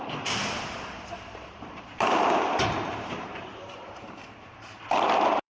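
Padel balls struck with solid paddles: two loud pops about three seconds apart, each ringing on in the echo of a large indoor court, with fainter ball knocks between. The sound cuts out suddenly near the end.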